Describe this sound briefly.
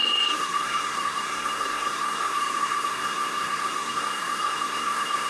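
Steady high electrical whine with a faint hiss from the powered laser engraver setup.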